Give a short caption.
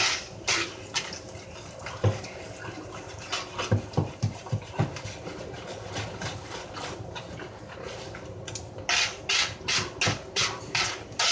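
Wire whisk stirring thick brownie batter in a bowl.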